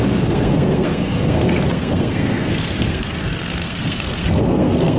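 Wind buffeting the camera microphone: an uneven low rumble that surges louder about four and a half seconds in.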